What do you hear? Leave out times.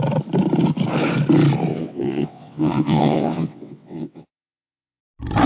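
Lion roaring.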